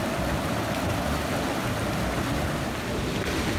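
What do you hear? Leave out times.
Steady rushing, churning water from a pool's bubble jets.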